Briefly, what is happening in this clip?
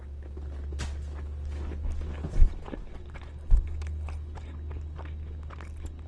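A mouthful of bacon burger being chewed close to the microphone, with many small wet mouth clicks and a low rumble.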